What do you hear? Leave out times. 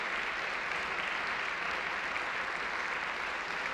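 Audience applauding in a large concert hall.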